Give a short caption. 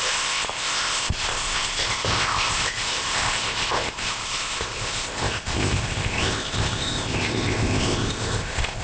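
Spice paste with a little water sizzling steadily in a hot steel wok, stirred with a metal spatula that scrapes and knocks against the pan now and then.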